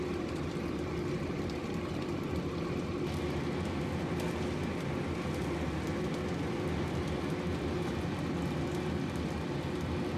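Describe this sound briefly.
Fried rice stir-frying in a wok over a steady mechanical hum, with light sizzling and short scrapes and clicks of the spatula.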